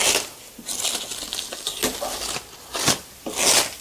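White plastic packing wrap crinkling and rustling as it is pulled open and off a boxed unit, in several irregular bursts, the loudest near the end.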